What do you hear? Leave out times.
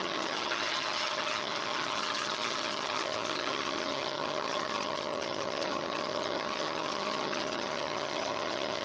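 Motor-driven homemade wooden corn sheller running steadily: a continuous engine-like drone under a dense hiss.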